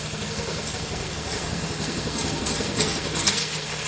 Soundscapes > Urban
recorded from an open window near a construction site in Germany